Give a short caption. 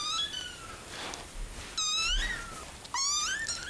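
Very young kittens mewing over and over in short, high-pitched calls that rise and fall in pitch, with a few short knocks in between.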